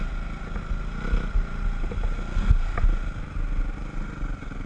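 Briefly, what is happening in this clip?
Dirt bike engine heard from the rider's helmet camera, its pitch repeatedly rising and falling as the throttle is opened and closed and the gears are changed.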